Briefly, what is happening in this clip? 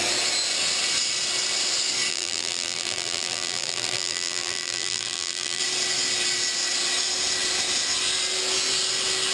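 Scattered knocks and clatter as a corded circular saw is handled and set in place.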